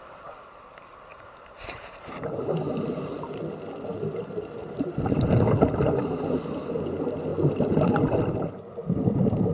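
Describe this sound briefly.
Scuba diver breathing underwater through a regulator.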